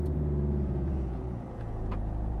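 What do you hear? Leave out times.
Car engine pulling away gently in first gear under light throttle from a learner driver.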